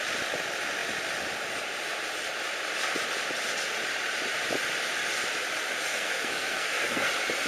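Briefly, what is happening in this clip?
Steady rushing road and wind noise of a vehicle driving along a lane, with a few faint knocks.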